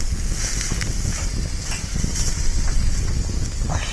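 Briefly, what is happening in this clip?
Steak sizzling on the grate of a folding wood-burning stove over a wood fire, with scattered sharp crackles and a low wind rumble on the microphone.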